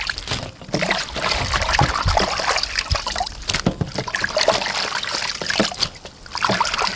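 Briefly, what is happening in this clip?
Water splashing and trickling in a stainless steel bowl as hands swish and rinse leafy greens and onions, in several bouts with brief pauses between them.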